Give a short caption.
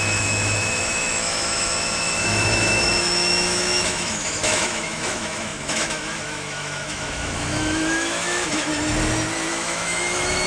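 Porsche 991 GT3 Cup race car's flat-six heard from inside the cockpit at speed.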